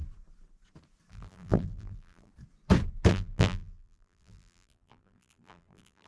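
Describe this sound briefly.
Wooden thunks and knocks from the timber legs and crossbar of an X-legged trestle frame being worked into place on a plank deck. The knocks come irregularly.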